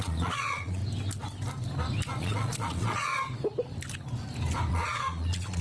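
Chickens clucking in short bouts, every couple of seconds, over a steady low hum.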